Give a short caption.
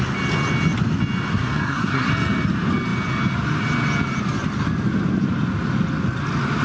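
Komatsu mini bulldozer's diesel engine running steadily under load as it pushes dirt.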